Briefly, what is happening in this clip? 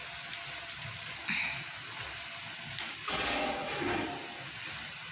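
A steady hiss from the stove-top cooking.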